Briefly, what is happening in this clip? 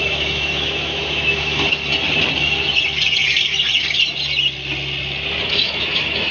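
JCB tracked excavator's diesel engine running under load with a loud, continuous high-pitched squeal that wavers slightly in pitch, typical of the steel tracks and undercarriage as the machine travels. The engine note shifts a few times as the machine works.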